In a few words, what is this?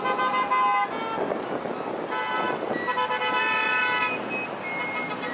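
car horn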